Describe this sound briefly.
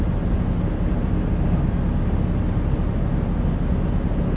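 Volvo DM3500 bus running on the road, heard from inside at the front: a steady engine drone.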